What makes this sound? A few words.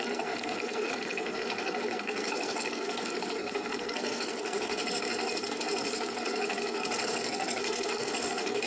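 drill press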